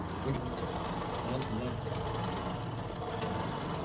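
Hand-cranked forge blower, a wheel driving a fan, whirring steadily and forcing air into the forge fire used to melt brass.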